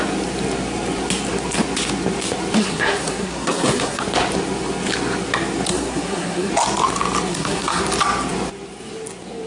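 Scattered clicks and taps from a paint tube being handled, over a steady low hum.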